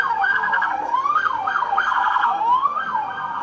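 Loud emergency-vehicle siren: a slow falling wail gives way, just after the start, to quick repeated rising sweeps, each ending in a fast warble at the top.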